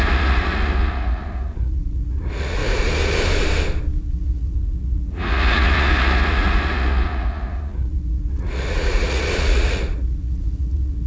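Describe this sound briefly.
Close-miked, slowed breathing.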